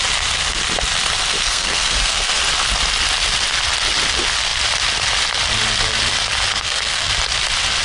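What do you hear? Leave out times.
Pork pieces frying in hot oil in a pan, a steady sizzle with scattered pops and crackles.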